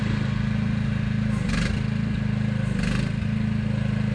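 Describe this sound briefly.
AGT QH12R mini excavator running, its small engine holding a steady note while the machine works.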